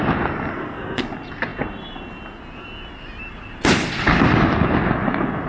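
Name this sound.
fireworks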